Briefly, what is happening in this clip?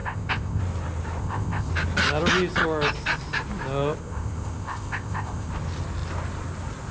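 Dogs panting in a sandy play yard.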